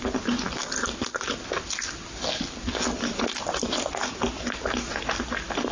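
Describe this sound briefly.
Close-miked biting and chewing of a blueberry cream folding cake, with irregular crunches from its baked shell and a steady patter of small mouth clicks.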